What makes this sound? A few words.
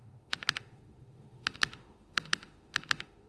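keyboard spacebar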